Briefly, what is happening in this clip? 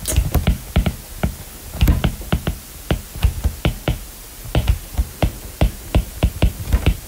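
Stylus tip tapping on a tablet's glass screen during handwriting.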